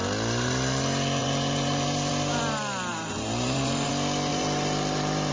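Petrol-engine hedge trimmer running at high revs while cutting a shrub. Twice, near the start and about two and a half seconds in, the engine speed drops sharply and climbs back up as the throttle is eased and opened again.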